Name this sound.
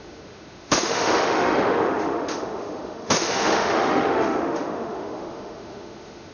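shotgun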